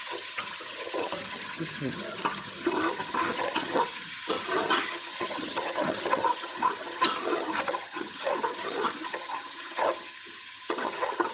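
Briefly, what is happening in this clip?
Sliced onions frying in oil in an aluminium pot, sizzling, while a metal spatula stirs them and scrapes and clicks against the pot. The onions are being browned as the base of a curry.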